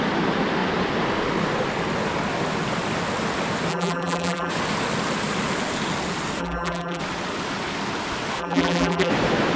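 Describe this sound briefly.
Rushing water of a small waterfall and rocky mountain stream.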